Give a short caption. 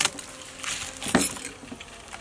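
A metal spoon scraping and tearing the crisp skin of a whole deep-fried chicken: irregular crackles and crunches in clusters.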